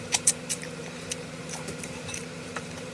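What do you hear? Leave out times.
A person eating from a plate with their fingers and chopsticks: scattered small clicks and taps against the dishes.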